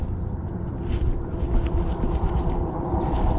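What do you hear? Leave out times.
Baitcasting reel being cranked as a lure is retrieved across the water, with small clicks from the reel and rod handling over a low steady rumble.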